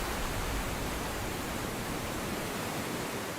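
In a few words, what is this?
noise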